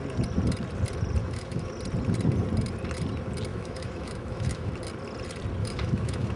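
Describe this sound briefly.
Bicycle taxi riding along a paved road: a steady rolling noise with rapid, irregular light clicking and rattling from the bike's mechanism, over uneven low rumbles.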